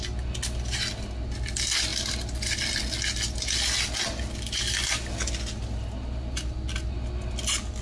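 Dry, papery onion skin crackling and tearing as an onion is trimmed and peeled by hand, in short irregular rustles.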